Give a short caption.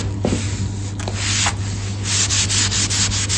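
Microfiber cloth scrubbing Bar Keepers Friend abrasive powder over a quartz worktop: a continuous gritty, scratchy rubbing of back-and-forth strokes.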